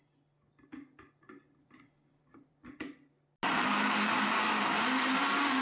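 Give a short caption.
A plastic blender jar knocked and clicked into place on its base.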